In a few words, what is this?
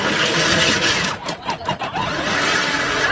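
ride-on toy car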